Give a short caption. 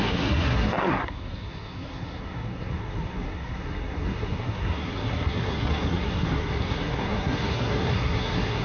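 Steady rush of airflow over the microphone of a hang glider in flight.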